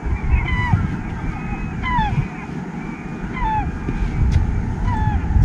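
Gulls calling repeatedly: short cries that bend downward, several birds overlapping, over a low, uneven rumble.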